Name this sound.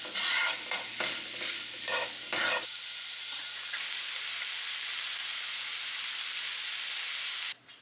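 frying food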